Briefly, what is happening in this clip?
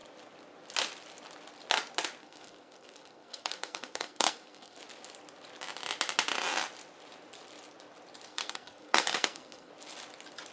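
Clear plastic bag crinkling and rustling as it is cut open and pulled off a telescope, in irregular sharp crackles with a few longer rustling stretches.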